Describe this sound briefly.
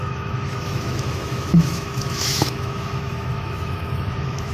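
Hands handling shrink-wrapped stacks of oil seals. Two short knocks.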